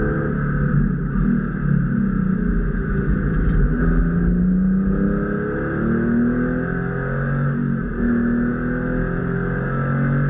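Porsche 993's air-cooled flat-six engine heard from inside the stripped cabin, pulling hard with its pitch climbing repeatedly. It briefly lifts and drops in pitch about eight seconds in, as at a gearshift, then climbs again.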